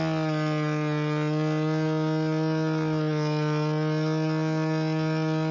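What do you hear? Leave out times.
Two-stroke petrol chainsaw cutting lengthwise through a thick chestnut beam, running at a steady high pitch.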